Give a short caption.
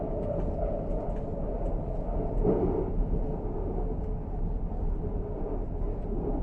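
Tyne and Wear Metro train running between stations, heard inside the passenger car.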